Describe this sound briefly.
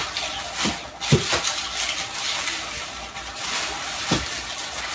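Kitchen handling noises: a few light knocks.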